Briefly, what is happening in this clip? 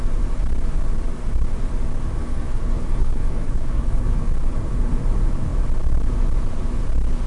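Steady low rumble of a car's engine and tyres heard from inside the cabin while driving at a moderate, steady speed.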